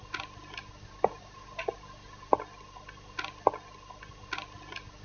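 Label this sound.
clicks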